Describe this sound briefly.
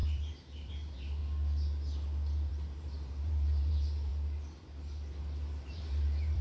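Wind buffeting the microphone in an uneven low rumble that swells and dips.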